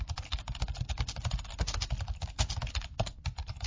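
Fast typing on a low-profile computer keyboard: a dense, uneven run of key clicks, with a few louder strokes mixed in.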